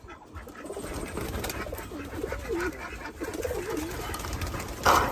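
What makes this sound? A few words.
dove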